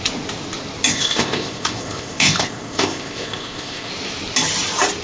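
A metal spatula stirring and scraping thick cabbage and potato curry around a metal kadai, giving short irregular scrapes about once or twice a second over a faint steady hiss from the hot pan.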